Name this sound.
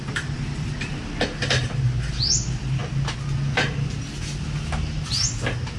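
bird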